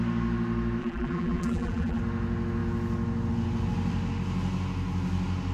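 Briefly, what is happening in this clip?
Pipe organ (Wolff & Associés opus 24) holding a cluster of low sustained notes that beat against each other in a fast pulse, the speed of the beating shifting a few times, with amplified percussion instruments buzzing in sympathy with the organ tones.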